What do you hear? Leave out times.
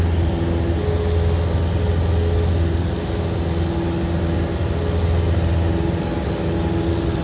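Piston engine and propeller of a single-engine light plane in flight, heard inside the cabin: a loud, steady drone with a deep hum, its pitch shifting slightly now and then.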